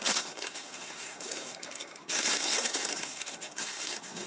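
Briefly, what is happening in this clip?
Light scraping and small knocks of a gloved hand handling garlic and meat.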